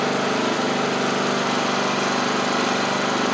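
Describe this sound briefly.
Craftsman LT1500 riding mower's replacement Briggs & Stratton engine running with the mower blades engaged for a test. The engine note shifts a few times.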